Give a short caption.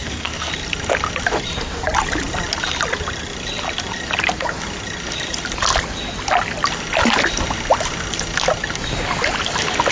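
Kayak paddle strokes: the blade dipping and pulling through the lake water in irregular splashes, with water dripping and trickling off it between strokes.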